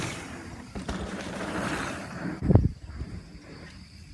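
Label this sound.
bicycle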